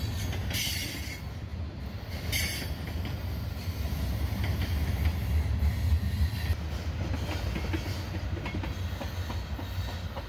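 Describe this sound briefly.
Freight cars of a CN manifest train rolling past and away. A steady low rumble carries the clickety-clack of wheels over rail joints.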